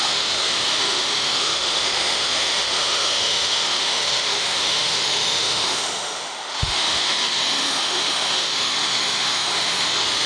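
Metabo hammer drill fitted with a flat scraper chisel, running against a concrete floor to chip off old carpet glue. It starts up just after the beginning, briefly cuts out about six seconds in with a sharp click as it comes back on, and winds down near the end.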